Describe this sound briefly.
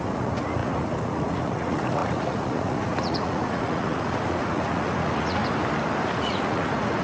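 Steady beach ambience of surf and breeze.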